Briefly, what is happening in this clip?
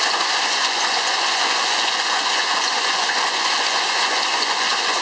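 Heavy hailstorm: hailstones and rain pelting down on a lawn and backyard play equipment, a dense, steady, loud clatter without let-up.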